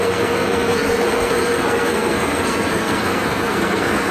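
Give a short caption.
Vertical milling machine running, its face mill cutting a metal workpiece.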